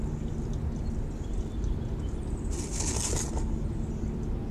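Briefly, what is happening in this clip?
Female bluebird shifting in a nest box.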